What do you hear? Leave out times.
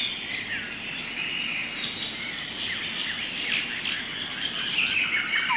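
Jungle nature ambience: many birds chirping and trilling over a steady high-pitched hum.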